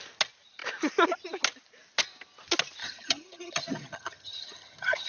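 A mobile phone on a shovel blade struck against a tree trunk: several sharp cracks and knocks as it breaks apart, with short shouts in between.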